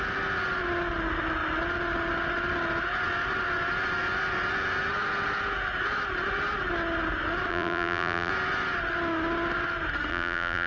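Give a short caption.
Compact speedcar's engine running hard at high revs, heard from the car itself.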